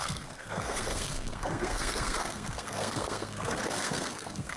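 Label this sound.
water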